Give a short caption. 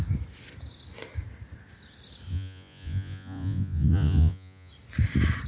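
Hands pushing and patting loose garden soil around a cabbage seedling: irregular low, muffled scuffs and rustles, in two spells with a quiet gap between.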